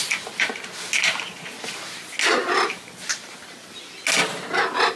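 Irregular sharp clicks and knocks, the loudest about four seconds in: toy blocks being knocked about by African grey parrots.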